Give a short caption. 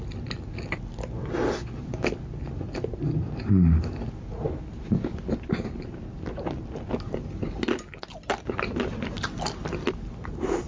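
Close-miked chewing and biting of soft cream cakes, with wet mouth clicks and smacks throughout.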